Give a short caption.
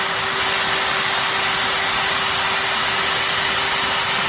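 Dremel rotary tool running at a steady high speed with a polishing tip, a constant whine as it buffs excess solder and gold plating off a circuit board contact pad.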